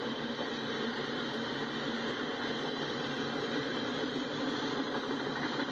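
Double-stack intermodal well cars rolling past: a steady, loud rumble and hiss of steel wheels on the rails.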